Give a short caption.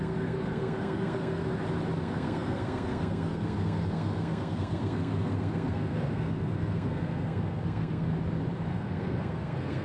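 Freight train of hopper wagons rolling past along the platform: a steady rumble with a low, even hum that drops out briefly a few times.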